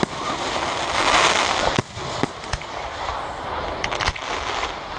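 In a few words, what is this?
fireworks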